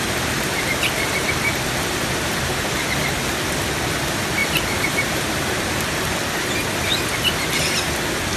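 Steady rain falling on a wet timber deck, with a few faint, short, high bird chirps in the background.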